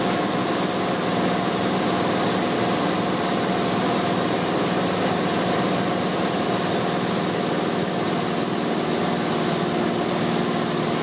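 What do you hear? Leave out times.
Single-engine propeller aircraft's engine and propeller droning steadily in level flight, an unbroken hum with several steady tones over a rushing noise.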